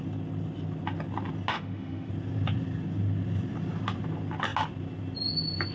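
Scattered light clicks and taps as set chocolate pieces are worked out of a flexible silicone mold and set down on a tray, over a low steady hum.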